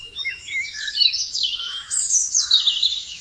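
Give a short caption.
Songbirds singing, faint: quick repeated trills and whistled phrases following one another without a break.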